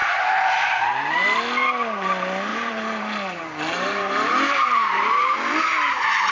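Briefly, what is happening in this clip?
Ferrari F12 Berlinetta's V12 doing donuts: the engine revs rise and fall again and again while the rear tyres squeal and skid.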